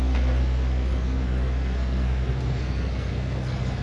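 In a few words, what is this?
traffic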